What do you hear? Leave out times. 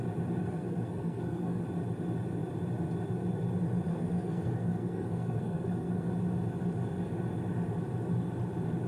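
2016 Carrier single-stage gas furnace running in heat mode with its cover off: a steady hum from the draft inducer motor together with the rush of the lit gas burners.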